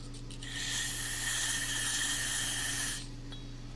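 A pressurised jet hisses through a small engine carburetor's passages to blow them clear. It starts about half a second in and cuts off after about two and a half seconds, with a faint whistle riding on the hiss.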